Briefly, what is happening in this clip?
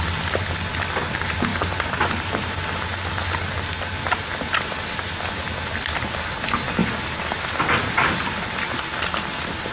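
Outdoor ambience.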